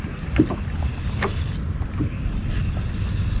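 Small fishing boat on the water: a steady low wind rumble and water lapping at the hull, with a scatter of light clicks and knocks.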